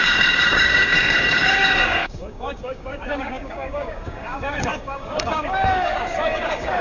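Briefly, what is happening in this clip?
Fight footage sound: voices over the arena.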